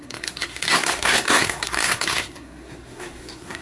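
Disposable absorbent underpads crinkling and rustling as they are handled and laid down, dying away about halfway through to faint rustles.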